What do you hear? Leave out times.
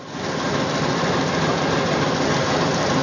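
Metre-gauge YDM-4 diesel locomotive's engine running steadily close by, a dense drone with a faint steady whine.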